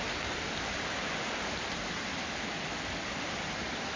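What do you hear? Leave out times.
Heavy rain falling steadily, mixed with the rushing of overflow water from a pond pouring down a muddy slope.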